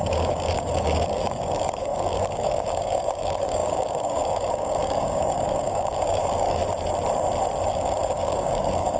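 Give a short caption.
Steady rush of wind and road noise on a camera riding with a road bicycle on a fast downhill descent, dipping briefly a few times.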